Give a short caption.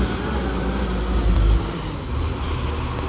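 Side-loader recycling truck's diesel engine running while its automated arm lifts and tips a wheelie bin.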